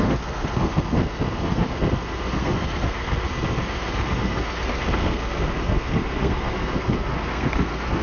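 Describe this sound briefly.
A motorboat's engine running steadily while the boat cruises, a constant low drone with a faint whine over it.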